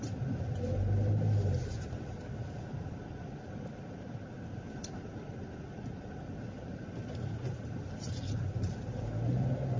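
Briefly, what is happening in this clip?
A car driving.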